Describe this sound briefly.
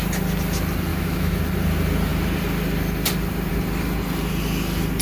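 A motor running steadily nearby, a constant low hum. A few light clicks come from handling intake manifold gaskets on a bare engine block.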